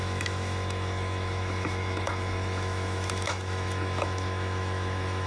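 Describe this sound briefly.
Scattered sharp clicks and taps of a screwdriver prising at a watch winder's plastic cup, working the old cup loose from the double-sided tape that holds it.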